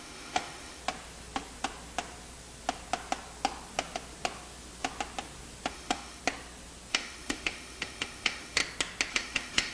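Chalk tapping and scratching on a chalkboard as a line of handwriting is written: a quick, irregular run of sharp clicks, several a second, from each stroke hitting the board.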